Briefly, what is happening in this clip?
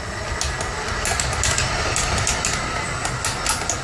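Brushless track drive of a Komatsu D71PXi RC model dozer setting off and running slowly, very quiet: a faint low hum and thin steady whine.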